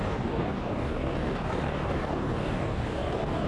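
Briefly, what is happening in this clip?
Paramotor engine and propeller running steadily in flight, a constant loud drone with no change in pitch.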